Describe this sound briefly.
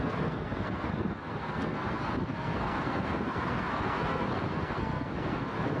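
Wind buffeting the microphone over the steady running of an Airbus A321-211's CFM56 jet engines at taxi power.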